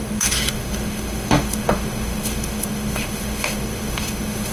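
Refried beans being scraped out of a small bowl into a plastic mixing bowl: soft squishing with a few sharp knocks of the spoon and bowl rims, the loudest nearly one and a half seconds in.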